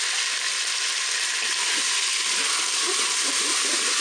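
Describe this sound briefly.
Chicken pieces and onions sizzling steadily in hot oil in a Cookeo multicooker's bowl on browning mode.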